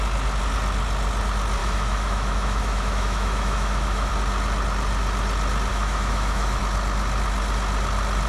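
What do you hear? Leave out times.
Excavator's heavy diesel engine running steadily with an unchanging low drone.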